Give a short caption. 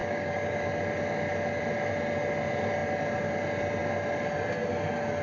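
Surface grinder running, its wheel spindle giving a steady whine over a broad grinding-machine noise.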